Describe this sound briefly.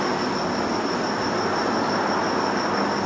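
Steady background room noise.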